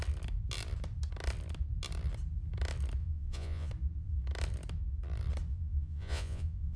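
Wooden rocking horse rocking, giving short raspy creaks and scrapes about twice a second over a steady low rumble.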